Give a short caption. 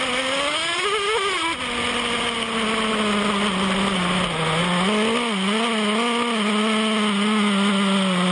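Nitro glow engine of a Traxxas Revo 3.3 RC monster truck running close to the chassis-mounted camera, its high buzzing pitch rising and falling several times as the throttle is opened and eased off.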